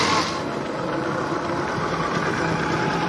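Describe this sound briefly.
A vehicle's engine running steadily.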